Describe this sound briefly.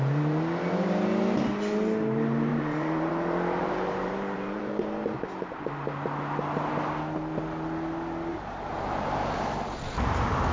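Ford Sierra RS Cosworth accelerating hard away, its engine revs climbing and dropping through several gear changes.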